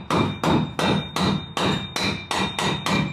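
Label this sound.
hammer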